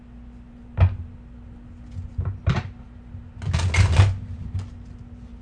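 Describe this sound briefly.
Tarot and oracle cards handled on a tabletop: scattered taps and clicks of card edges as they are gathered and laid down.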